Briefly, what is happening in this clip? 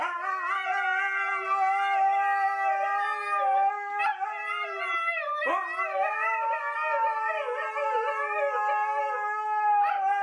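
Two huskies howling together: long drawn-out howls that waver in pitch and overlap, with only brief breaks for breath.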